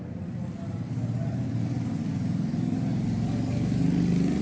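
A motor vehicle engine running steadily, growing louder toward the end.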